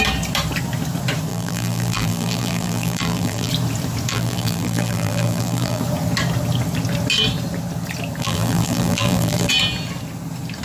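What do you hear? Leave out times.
Dough rounds deep-frying in a small stainless steel saucepan of hot oil, sizzling steadily, while a metal spoon ladles oil over them so they puff up, clicking against the pan many times.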